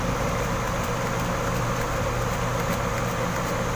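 Steady low hum and hiss of background machine noise, with a few faint small ticks.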